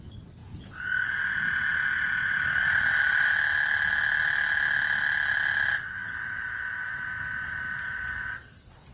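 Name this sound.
frog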